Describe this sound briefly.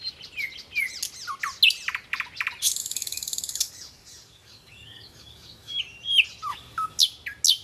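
Common nightingale singing: four phrases with short pauses between, each a mix of varied whistles and chirps that builds into a fast, loud, rattling trill of repeated notes.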